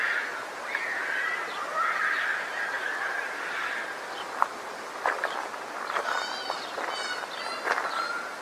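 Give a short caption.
Outdoor ambience with birds calling.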